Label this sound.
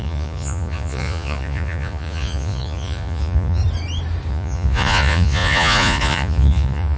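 tapping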